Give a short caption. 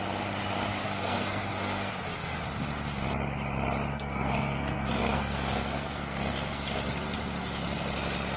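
Rába 245 articulated tractor's diesel engine running steadily under load while pulling a seedbed cultivator.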